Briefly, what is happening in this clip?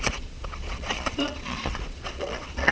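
Handling noise from a body-worn camera moving low over a hardwood floor: scattered clicks, taps and rubbing.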